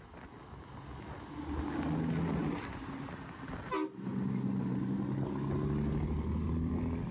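Heavy truck's horn sounding in two long blasts, the second about three seconds long, over road noise. A short, sharp sound falls between them about three and a half seconds in.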